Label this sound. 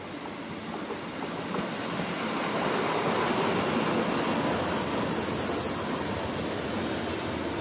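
train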